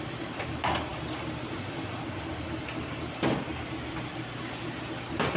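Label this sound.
handling noise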